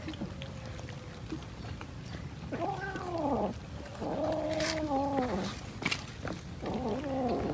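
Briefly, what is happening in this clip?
Cats crowded around a food tray yowling while they eat.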